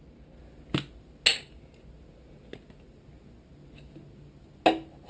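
A few sharp clicks and knocks of lure-rigging parts and tools being handled on a desk: two about a second in, a faint one near the middle, and a louder one near the end.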